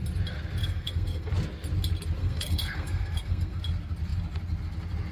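1979 Chevrolet C10 pickup driving at low speed, heard from inside the cab: a steady low engine rumble with scattered light ticks and rattles. The engine is still cold.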